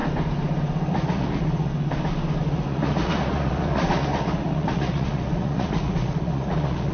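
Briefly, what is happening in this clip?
Inside a Northern Class 156 diesel multiple unit underway: the underfloor Cummins diesel engine runs with a steady low drone.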